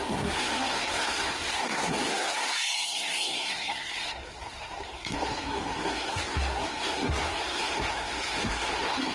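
Water rushing and gurgling in a steady stream, with a few low knocks, cutting off suddenly near the end.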